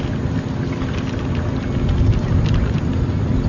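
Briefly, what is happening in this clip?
A plastic bag of frozen corn crinkling in short bursts as the kernels are shaken out into a simmering sauce, over a steady low rumble.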